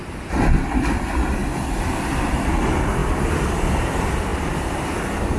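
Sea waves breaking against shoreline rocks, with a loud crash about half a second in followed by a steady rushing wash of surf.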